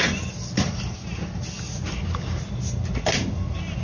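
A light soccer-patterned toy ball hitting, with three dull knocks: two close together in the first second and a third about three seconds in.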